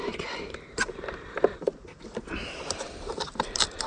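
Scattered clicks, taps and rustling from hands handling an RC race boat's hull, hatch and wiring, with a louder rustle near the end.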